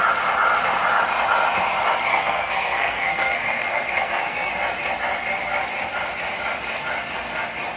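O gauge model steam locomotive and freight cars rolling past on the layout's track: a steady rumble and rattle of wheels on rails, fading slowly as the train moves away.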